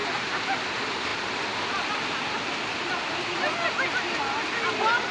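Heavy rain pouring steadily, with water running across the street. Voices are heard over it, growing more frequent in the second half.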